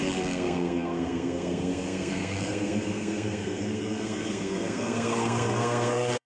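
Small racing motorcycle engines at high revs on a track straight, a steady buzzing note that grows louder as a bike approaches. The sound cuts off abruptly a little over six seconds in.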